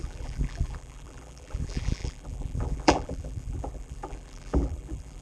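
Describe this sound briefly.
Kayak paddle knocking and clunking against the kayak and its gear as it is set down across the boat.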